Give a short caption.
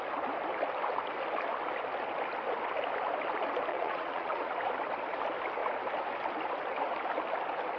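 Shallow stream running over rocks: a steady, even rush of water with no pauses or changes.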